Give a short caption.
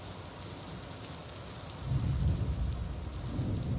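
Thunderstorm: steady heavy rain with rolling thunder.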